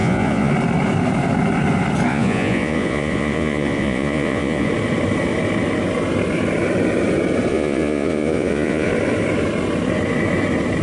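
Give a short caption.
Honeybee colony buzzing as a steady, many-toned drone at the hive entrance during oxalic acid vapour treatment.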